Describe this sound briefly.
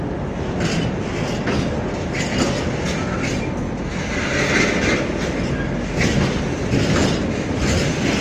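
A freight train of railway tank wagons rolling past close by, its wheels clacking again and again over rail joints above a steady rolling rumble.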